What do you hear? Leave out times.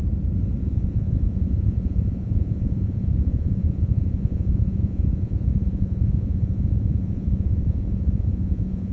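Steady low rumble of an airliner's engines and rushing air heard from inside the cabin on approach to landing, with a faint steady hum above it.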